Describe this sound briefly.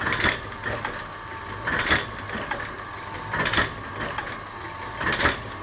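Thompson automatic platen printing press running empty under its electric motor, not yet printing.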